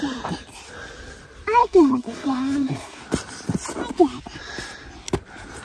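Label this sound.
child voice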